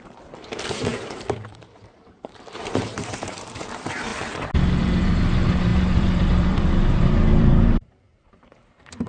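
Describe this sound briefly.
Things crushed one after another under a car tyre.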